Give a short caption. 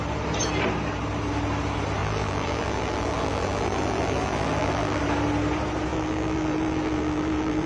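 Komatsu PC200 hydraulic excavator's diesel engine running steadily.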